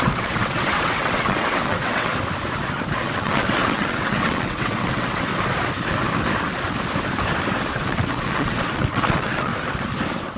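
Steady rush of wind and road noise from a motorbike riding at speed, the wind buffeting the microphone.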